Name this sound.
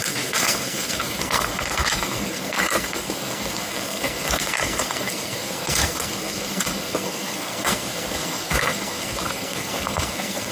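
knocking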